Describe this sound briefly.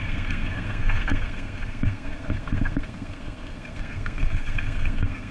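Mountain bike descending a dirt and gravel trail: a steady rumble of tyres and wind on the helmet-mounted microphone, with frequent knocks and rattles of the bike over bumps.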